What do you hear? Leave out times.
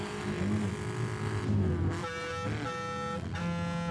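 Demolition derby cars' engines revving, rising and falling in pitch.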